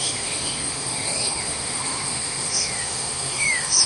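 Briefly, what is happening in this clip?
Insects trilling steadily at two high pitches, with many short, high, falling chirps repeating through it, some in quick runs.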